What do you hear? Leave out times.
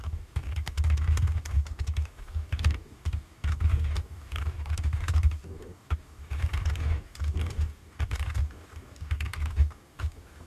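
Typing on a computer keyboard: irregular runs of keystrokes with short pauses between them, each key giving a click over a dull low thud.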